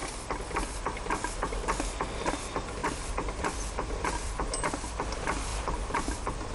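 1902 Bing toy steam engine running steadily as it turns over, making an even, light ticking of about four beats a second.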